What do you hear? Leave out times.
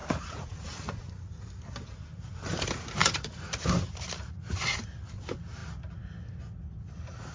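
Cardboard boxes and stored clutter being shifted and rummaged through: scattered knocks, thumps and scrapes over a steady low hum.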